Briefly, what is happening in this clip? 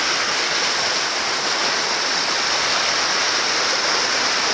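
A jungle river rushing over rocks.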